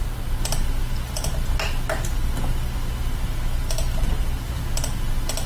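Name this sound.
computer mouse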